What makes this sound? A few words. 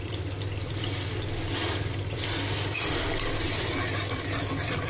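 spoon stirring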